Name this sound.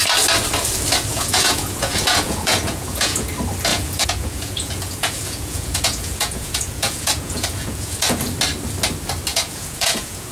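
liquid tray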